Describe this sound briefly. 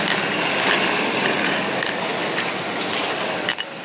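A necklace pendant tapping irregularly against a phone held to the chest.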